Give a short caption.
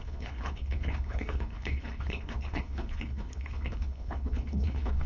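Close-miked chewing of creamy penne pasta with shrimp: a steady stream of soft, wet mouth clicks and smacks at an irregular pace.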